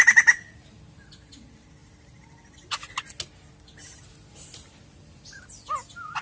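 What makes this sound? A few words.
laughingthrush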